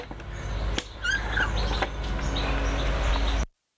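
Birds chirping over a steady low outdoor rumble, with a few sharp clicks; the sound cuts off abruptly shortly before the end.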